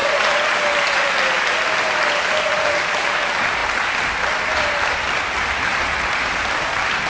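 Concert hall audience applauding steadily as the performers bow and leave the stage.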